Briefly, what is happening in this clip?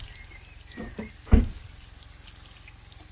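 A metal cooking pot scoured by hand with oak-wood ash to clean off soot blackening: steady rubbing with small clinks and knocks as the pot is turned.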